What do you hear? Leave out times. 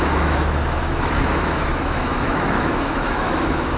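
Scania truck's diesel engine running steadily at low speed while the truck is manoeuvred.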